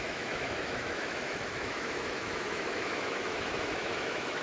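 Heavy rainstorm: a steady rush of downpour driven by strong wind.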